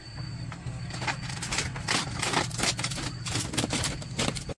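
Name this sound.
bamboo poles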